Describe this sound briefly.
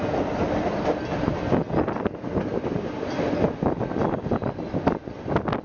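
CN intermodal freight train's container well cars rolling past, their steel wheels clacking irregularly over the rail joints above a steady rumble.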